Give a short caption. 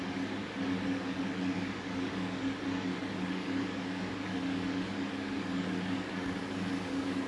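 Room tone: a steady low hum with a faint hiss running evenly throughout.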